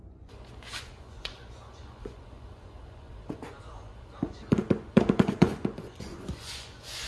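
Shaker can of powdered cleanser being shaken and tapped to sprinkle powder along a baseboard: a quick run of sharp knocks from about four and a half to six and a half seconds in, then a short hiss.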